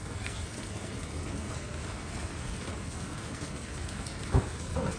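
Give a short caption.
Steady rain falling on leafy ground plants and soil, an even patter throughout.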